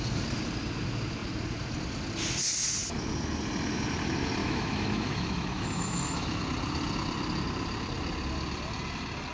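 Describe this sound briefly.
City bus diesel engines running as buses move through a garage yard, the engine note rising as one pulls away.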